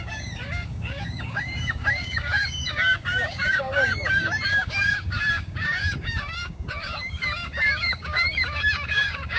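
A flock of gulls calling: many short, overlapping cries repeated rapidly, with a brief lull a little past the middle.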